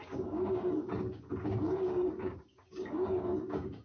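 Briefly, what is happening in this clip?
Samsung washing machine in its wash cycle.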